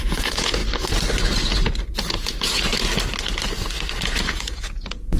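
Plastic snack packet of Calbee potato fries crinkling and rustling as it is handled, with many small, crisp crackles.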